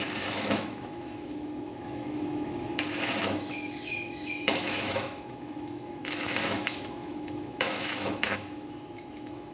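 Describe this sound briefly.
Stick (arc) welding on a steel door.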